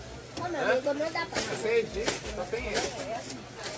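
Indistinct voices of several people talking, mixed with background chatter, with a few short knocks.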